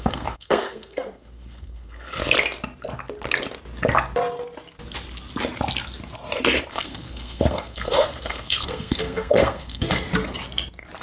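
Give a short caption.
Close-miked slurping and sipping of spicy broth from a ladle, in short wet bursts.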